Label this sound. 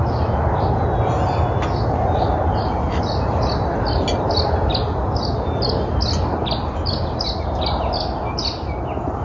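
bird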